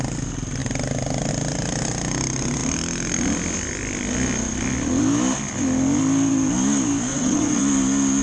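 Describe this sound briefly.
Dirt bike engine running on a trail ride, its revs rising and falling as the throttle is worked.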